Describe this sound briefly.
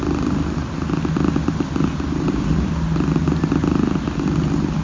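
A cat purring steadily and close up, the purr swelling and easing in a slow rhythm with each breath in and out.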